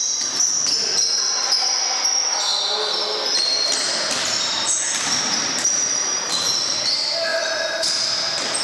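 Basketball game on an indoor hardwood court: high-pitched sneaker squeaks on the floor, a ball bouncing, and players' voices, echoing in the hall.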